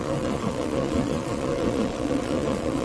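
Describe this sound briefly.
A steady low mechanical hum with a faint even hiss and no separate clinks or knocks.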